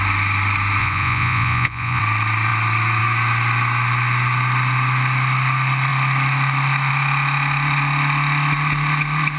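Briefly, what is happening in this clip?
Formula Vee race car's air-cooled Volkswagen 1200 cc flat-four engine running hard on track.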